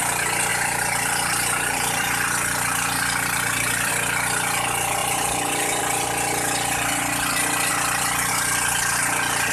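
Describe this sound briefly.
Engine of a motorized outrigger boat running steadily at a constant speed, with the rush of water and wind against the moving hull.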